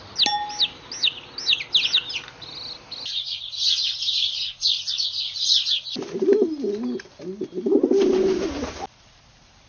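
House sparrows chirping: a run of quick falling chirps, then dense high chattering. About six seconds in, a lower wavering call takes over for about three seconds and stops abruptly.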